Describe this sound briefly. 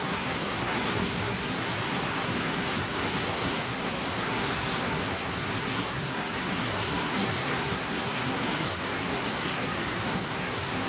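A fast mountain creek rushing and splashing over boulders in a steady, loud roar of white water.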